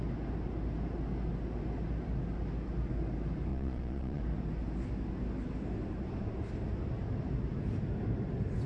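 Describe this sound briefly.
Underground metro train running through a tunnel, heard from inside the car: a steady rumble of wheels on rails.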